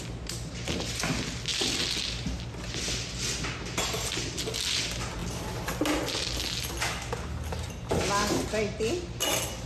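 Mahjong tiles clattering and knocking together as they are pushed into the middle of the table and shuffled by hand, a continuous rattle of many small clicks.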